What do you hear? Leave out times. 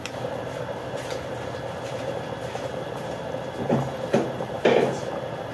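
Pot of water boiling on an induction cooker: a steady bubbling hum.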